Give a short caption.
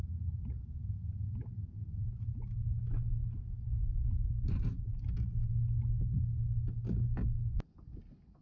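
Angler handling a caught fish on a boat deck, with light taps and clicks.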